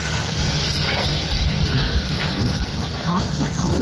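Small dogs whining faintly in a few short, scattered whimpers as they sniff and greet each other.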